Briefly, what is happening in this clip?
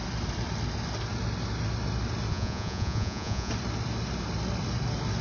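A 1938 Graham Sharknose's straight-six engine and road noise heard from inside the cabin while cruising: a steady low engine drone over tyre and wind rumble.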